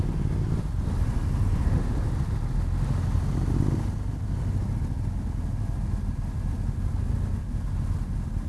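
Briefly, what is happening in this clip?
BMW R1250 GS Adventure's boxer-twin engine running at low speed as the motorcycle rolls off.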